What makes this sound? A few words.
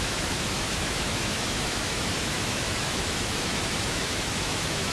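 TV static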